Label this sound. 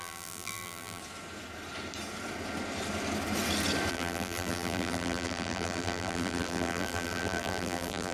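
freight train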